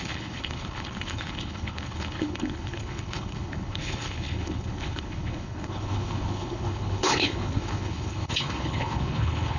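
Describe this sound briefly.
A metal spoon scrapes and clinks against an aluminium wok while a beaten-egg mixture fries with a quiet sizzle.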